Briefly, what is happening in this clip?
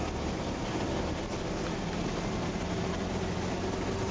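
Engine and road noise of a moving van, heard from inside its cabin.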